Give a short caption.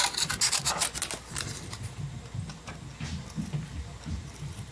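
Scissors snipping through kraft paper.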